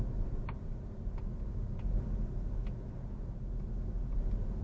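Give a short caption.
Car cabin noise while driving at about 35 mph: a steady low rumble of tyres and engine.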